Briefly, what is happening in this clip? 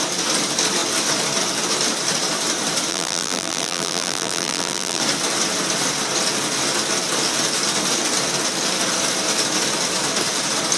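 Heavy rain falling on a roof, heard from the room beneath it: a dense, steady patter of drops.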